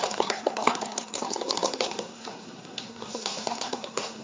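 Clear lidded plastic tub being shaken by hand to mix slime ingredients: a fast run of plastic clicks and rattles that thins out and gets quieter after about two seconds.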